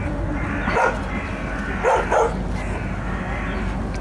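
A dog barking: one short bark about a second in, then two quick barks about a second later.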